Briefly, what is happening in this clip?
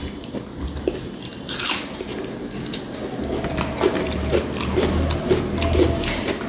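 Close-miked chewing of a mouthful of rice and fish curry.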